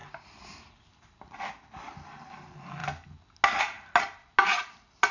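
Chef's knife scraping chopped eggplant off a wooden cutting board into a glass bowl: softer rubbing scrapes at first, then four short, loud scrapes in quick succession before the sound cuts off.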